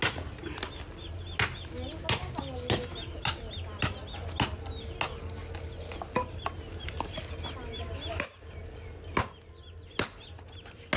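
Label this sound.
meat chopping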